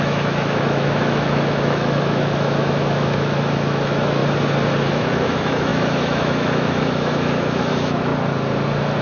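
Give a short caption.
A motor running steadily with a low, even hum over a background hiss.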